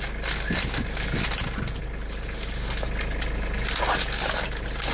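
Sheets of paper rustling and crinkling as a stack of documents is leafed through by hand, over the steady low hum of the truck's 2-litre diesel engine idling.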